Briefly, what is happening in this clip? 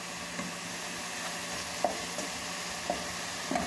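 Ground chicken sizzling in a non-stick frying pan while being stirred with a wooden spatula.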